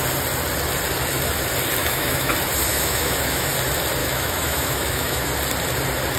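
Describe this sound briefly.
Baby squid and butter sizzling steadily in a hot nonstick pan, an even frying hiss, with a couple of brief clicks.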